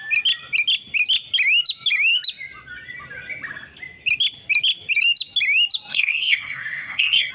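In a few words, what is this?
magpie-robin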